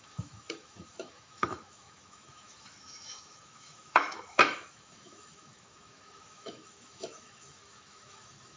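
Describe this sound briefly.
Electric mini food chopper's motor running with a high whine as it minces raw chicken.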